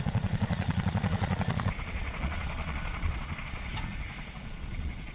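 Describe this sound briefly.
A CH-47 Chinook tandem-rotor helicopter hovers close overhead.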